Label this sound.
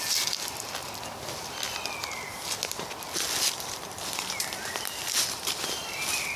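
leaf rustling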